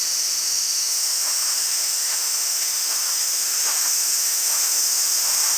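A steady, high-pitched shrilling chorus of insects that grows fuller about a second in.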